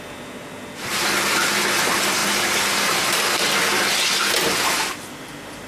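A loud rushing hiss that lasts about four seconds, with two metal knocks near the end of it, the second the louder, as a baking tray of scones is slid onto an oven rack. The hiss cuts off just after the second knock.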